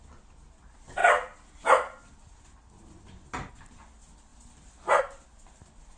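Hungarian Vizsla puppies barking as they play: three short sharp barks, two in quick succession about one and a half seconds in and one more near the end, with a single sharp knock in between.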